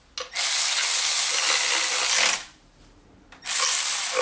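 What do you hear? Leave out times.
Milwaukee electric ratchet spinning down M6 timing cover bolts on a BMW M52 engine, snugging them rather than torquing them.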